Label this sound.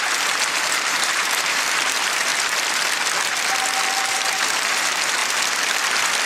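audience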